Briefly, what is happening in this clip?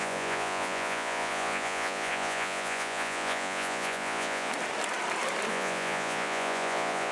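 Football stadium crowd: a steady din of many voices talking, with scattered clapping.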